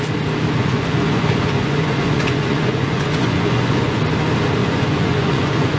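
Taco meat, ground beef with seasoning and a little added water, sizzling in a nonstick skillet over a gas burner: a steady hiss over a low hum.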